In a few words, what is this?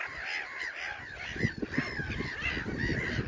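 gull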